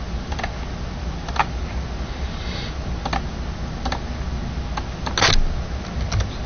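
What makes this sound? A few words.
computer mouse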